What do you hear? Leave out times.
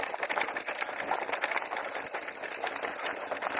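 Mountain bike tyres rolling fast over a loose gravel and dirt trail, a steady crackling rush with the bike rattling over the surface.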